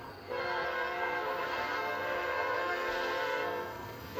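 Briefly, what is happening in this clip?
A freight locomotive's multi-chime air horn sounds a chord in repeated blasts with short breaks between them, over the low rumble of the approaching train.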